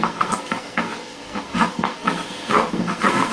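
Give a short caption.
Drawing pencil scratching on a white primed painting panel, a run of short, irregular strokes, faint.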